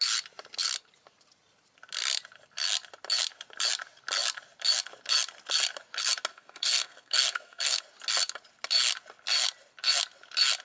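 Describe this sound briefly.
Hand socket ratchet tightening a 12 mm lower-unit bolt on an outboard.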